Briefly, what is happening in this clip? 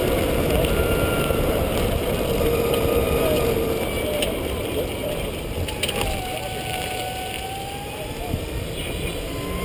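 EZ-GO RXV golf cart driving along a paved path, heard from low on its side: steady rumbling road and wind noise.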